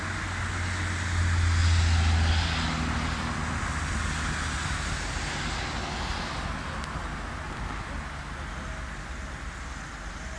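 Jet engines of a Boeing 737-800 on approach, heard from the ground as a steady roar mixed with street traffic. A heavier low rumble rises from about one and a half to two and a half seconds in.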